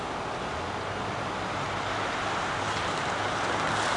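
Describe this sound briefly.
Ford dual-cab 4x4 ute driving up off the road onto sand and pulling to a stop, its engine a steady low hum over tyre and road noise.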